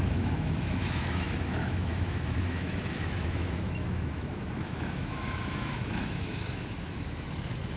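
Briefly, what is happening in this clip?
Street traffic.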